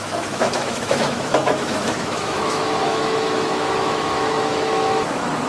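A hand pallet jack hauling a metal drying rack: a run of metal clanks and rattles, then a steady whine for a couple of seconds that stops suddenly, over a steady hiss of factory ventilation.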